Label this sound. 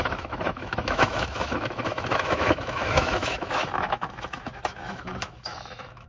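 paper bag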